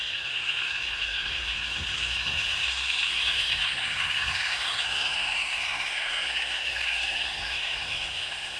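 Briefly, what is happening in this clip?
Hornby OO gauge Class 50 model diesel fitted with a Howes DCC sound chip passing by. Its small speaker plays a recorded English Electric diesel engine sound, mixed with the rattle of the model's running gear on the track.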